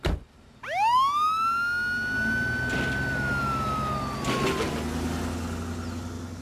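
Two sharp bangs, then an ambulance's siren winds up into one long rising wail, holds and slowly sinks, over the low rumble of its engine. The sound fades steadily as the ambulance drives off.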